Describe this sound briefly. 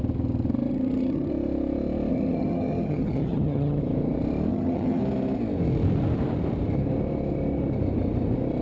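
A 2005 DS650X quad's single-cylinder four-stroke engine running under way, loud and continuous.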